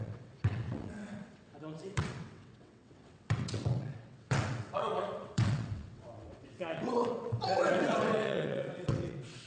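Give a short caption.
A football being kicked, headed and bouncing on a hard indoor floor in a football tennis rally.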